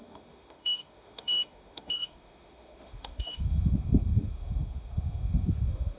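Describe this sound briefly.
Payment terminal's PIN pad beeping: a quick run of four short beeps and a fifth soon after, like key presses.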